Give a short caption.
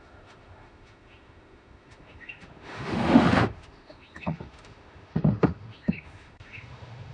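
Pine boards of a handmade folding table and stool knocking and clattering as they are handled, tipped and set down on a wooden workbench.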